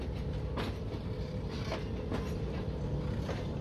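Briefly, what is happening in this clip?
Passenger coaches rolling slowly past at track level, their wheels and running gear clacking and knocking unevenly over the rail joints.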